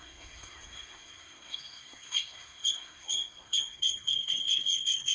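Small aviary bird calling: a few separate short chirps about two and a half seconds in, then a fast, even run of identical sharp chirps at about four to five a second.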